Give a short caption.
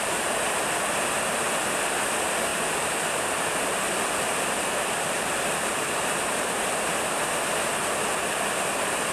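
Heavy rain falling steadily: a loud, even hiss that holds unchanged throughout.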